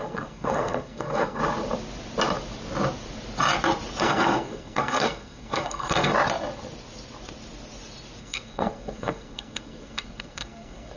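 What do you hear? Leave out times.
Plastic Lego bricks of a three-piece puzzle clicking, knocking and rubbing against each other as the pieces are slid apart, handled and put back together.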